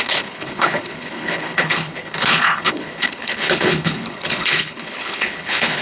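Irregular sharp plastic clicks and clacks from a studless LEGO Technic model of the 8479 Barcode Truck as it is pushed by hand over the road's gear racks: its gears engage and the lifter arm picks up a LEGO tire and drops it into the cage. There are about half a dozen clicks, the loudest a clack a little under two and a half seconds in.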